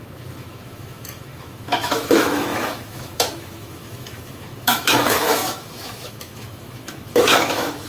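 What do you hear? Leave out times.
A steel spoon scraping and clanking against a metal pot as it turns and mixes cooked rice.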